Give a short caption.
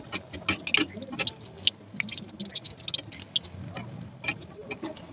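Malpua batter deep-frying in hot oil in a kadai.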